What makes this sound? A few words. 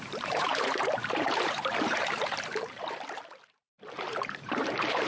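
water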